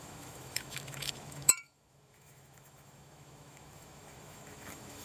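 A few light handling clicks, then one sharp clink with a brief ringing note about one and a half seconds in, from the glazed china plate shard striking something hard. A few more scuffs and clicks come near the end.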